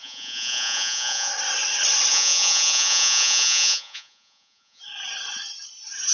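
Bowl gouge cutting the outside of a spinning apple-wood bowl on a wood lathe: one continuous cut of about four seconds that grows louder halfway through, a pause of about a second, then a shorter second cut.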